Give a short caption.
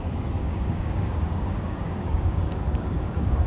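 Steady outdoor city ambience heard from a high balcony: a low rumble of distant traffic, with wind buffeting the microphone.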